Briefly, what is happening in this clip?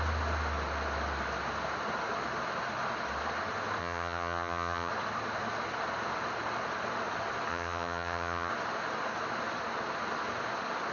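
Steady rush of moving water along a rocky coast.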